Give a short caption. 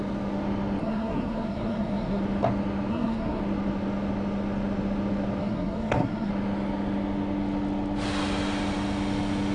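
Steady mechanical hum of a workshop fan or extractor.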